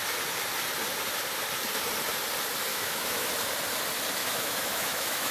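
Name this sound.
waterfall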